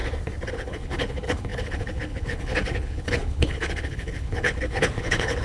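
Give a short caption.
Fine steel nib of a Tianzi Urushi and Raden fountain pen writing fast on paper: faint, irregular scratching of short pen strokes. The nib writes without skipping.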